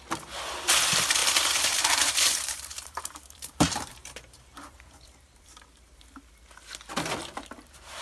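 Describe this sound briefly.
Gravelly concrete mix of cement, sand and river stone being worked into a floor.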